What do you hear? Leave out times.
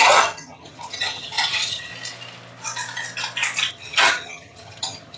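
Foil trading-card packs being torn open and crinkled by hand.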